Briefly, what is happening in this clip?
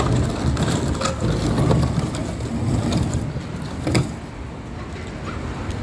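Plastic barrier being pushed across gravel, scraping and crunching in uneven stretches.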